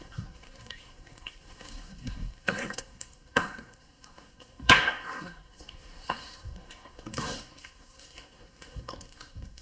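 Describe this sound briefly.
People chewing and biting mouthfuls of masala Maggi instant noodles, with irregular wet mouth smacks and small clicks.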